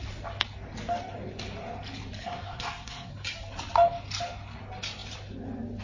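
Go stones clicking: a scatter of light, sharp clicks of stones set on wooden boards and handled in their bowls, over a faint low hum.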